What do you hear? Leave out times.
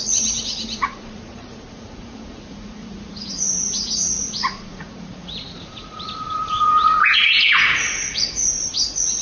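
Birds chirping.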